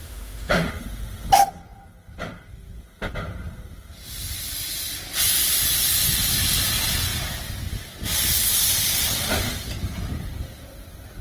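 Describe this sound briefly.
Vale of Rheidol narrow-gauge steam locomotive No. 7, a 2-6-2 tank engine, venting steam from its cylinder drain cocks.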